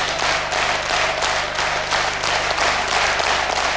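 A large audience applauding. The clapping has fallen into a steady rhythm of about three claps a second.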